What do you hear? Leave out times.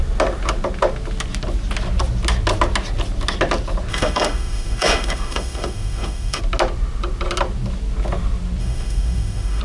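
Irregular small clicks, taps and scrapes of a screwdriver and wire being worked at the terminal screw of a 30 amp double-pole breaker.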